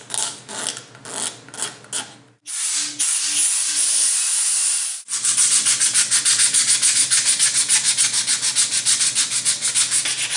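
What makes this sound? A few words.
sanding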